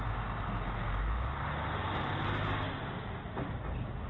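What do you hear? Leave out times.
Road traffic passing close by.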